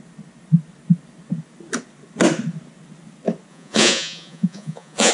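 Sharp plastic clacks and knocks from handling a Stanley plastic parts organizer: the clear lid shut and latches snapped. Three loud clacks come about two and a half, four and five seconds in, with lighter taps between.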